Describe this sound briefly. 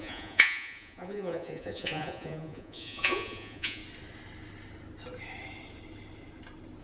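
Dishes and plastic and glass containers knocking and clinking as they are handled and set down on a kitchen counter, with a voice at times.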